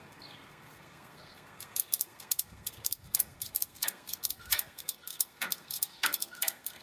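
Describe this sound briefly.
Ratchet strap buckle being cranked.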